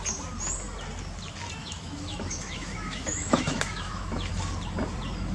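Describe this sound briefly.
Short high animal calls.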